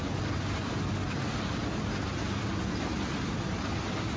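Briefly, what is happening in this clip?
A 1987 MAN Roland 800-series sheet-fed offset press, with two printing units and a coating tower, running and printing sheets: a steady, even machine drone with a low hum underneath.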